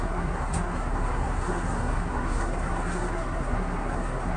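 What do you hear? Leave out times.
Steady in-flight cabin noise of an Airbus A330-900neo: an even, unbroken rush of airflow and engine noise, weighted to the low end, with a faint steady hum.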